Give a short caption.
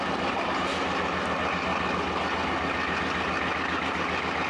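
Passenger train pulling out, its ZCU-30 diesel locomotive running under power with a low steady hum, and the coaches' wheels clattering over the rail joints.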